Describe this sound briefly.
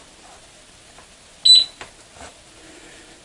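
Anycubic Photon Mono's touchscreen beeping as its buttons are pressed to set the Z-axis zero point.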